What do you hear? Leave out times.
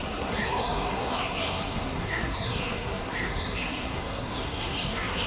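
Birds chirping in short, scattered calls over a low, steady background noise with a faint steady hum.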